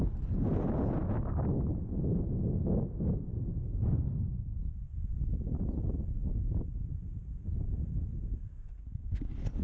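Wind buffeting the camera microphone: loud, gusty low noise that eases for a moment around eight and a half seconds in, with a few crackling rustles just after.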